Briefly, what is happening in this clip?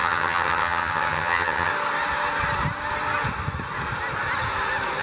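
Dense chorus of honking from a huge flock of snow geese lifting off and circling, thousands of short calls overlapping into one continuous clamour.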